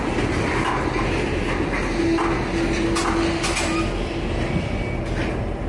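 Freight train cars rolling slowly past at close range: a steady low rumble of steel wheels on rail, broken by several sharp metallic clicks and clanks, with a faint whine for a couple of seconds midway.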